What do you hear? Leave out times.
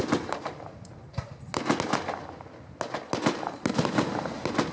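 Fireworks display.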